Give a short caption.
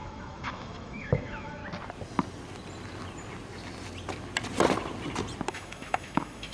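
Tennis ball struck by rackets and bouncing on a clay court during a rally.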